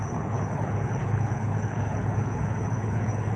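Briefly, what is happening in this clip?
Aquarium filter pump running: a steady low mains hum with an even wash of water noise over it.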